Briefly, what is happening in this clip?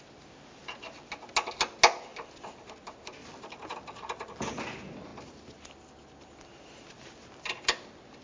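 Scattered sharp clicks and light rustling of small metal parts being handled: a hood latch and its mounting bolts being fitted and threaded in by hand.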